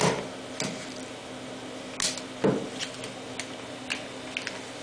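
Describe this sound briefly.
Clicks and knocks of a Helios-81N lens being fitted and twisted onto a Nikon D80's F-mount bayonet.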